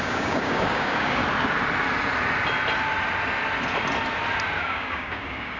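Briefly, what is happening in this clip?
Single-car diesel railcar running away on the track, its engine humming steadily with scattered clicks of the wheels over rail joints.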